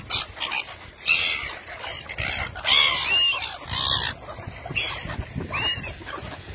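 A flock of gulls calling: a run of short squawks about a second apart, each rising and falling in pitch, starting about a second in.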